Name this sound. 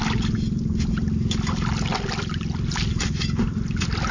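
water splashing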